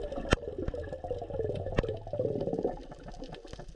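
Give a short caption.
Underwater sound of water rushing and bubbling as a free diver swims and dives, heard with the microphone submerged.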